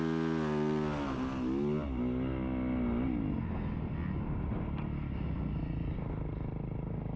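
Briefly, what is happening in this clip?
Dirt bike engine running as it rides over sand.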